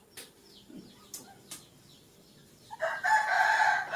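A rooster crowing once, starting about three seconds in and loud for just over a second, over faint high cheeping chirps that repeat throughout.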